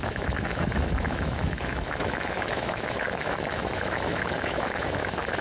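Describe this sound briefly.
Frog and tamarind-leaf broth boiling in a metal wok over a charcoal fire: a steady, dense bubbling and popping.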